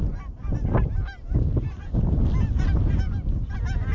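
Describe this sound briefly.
A flock of Canada geese honking overhead.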